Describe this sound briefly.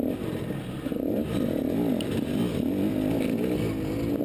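Dirt bike engine running hard under load, its pitch rising and falling constantly with the throttle and gear changes.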